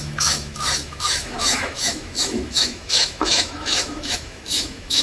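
Double-edge safety razor with a Personna platinum blade scraping through lather and stubble on the neck, in short, quick strokes about two or three a second.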